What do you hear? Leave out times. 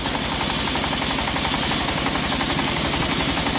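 Homemade bandsaw sawmill running steadily, its band blade cutting lengthwise through an acacia log: a steady machine hum under a constant high hiss of the cut.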